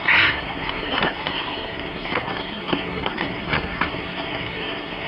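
Common starlings at a feeder: one short harsh rasping call about half a second in, then a scattering of sharp clicks over a faint hiss.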